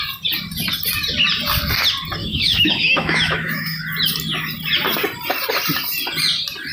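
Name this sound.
bird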